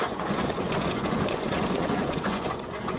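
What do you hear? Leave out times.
4x4 off-roader heard from inside the cab, driving down a rutted grass lane: engine running under a steady clatter of body and suspension rattles, with frequent knocks as the wheels go over the ruts.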